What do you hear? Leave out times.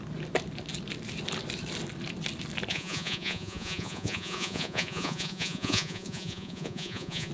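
A corgi gnawing on a raw meaty bone: irregular crunches and clicks of teeth on bone, over a low steady hum.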